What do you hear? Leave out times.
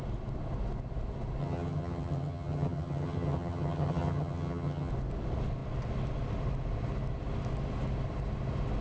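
Steady low drone of a car cruising at highway speed, heard inside the cabin: engine, tyre and wind noise with no distinct events.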